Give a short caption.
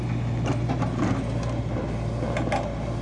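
JCB 3DX backhoe loader's diesel engine running steadily as it loads soil and stones into a tipper truck, with scattered knocks and rattles of stones landing in the steel body.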